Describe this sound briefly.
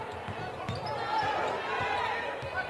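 Basketball game ambience in a gym: a ball dribbling and bouncing on the hardwood floor under a steady murmur of crowd and player voices.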